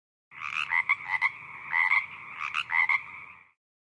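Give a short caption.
Frog calls.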